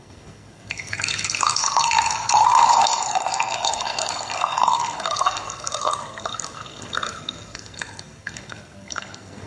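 Pepsi poured from a can into a glass: a splashing pour starting about half a second in, loudest for the next few seconds, then tapering into the cola fizzing and crackling in the glass.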